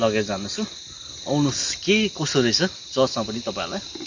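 A man talking, over a steady high-pitched drone of insects in the surrounding vegetation.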